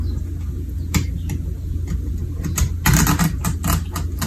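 Kitchen knife cutting along a trout's spine on a plastic cutting board: light, scattered clicks, one about a second in, then a quick run of them about three seconds in.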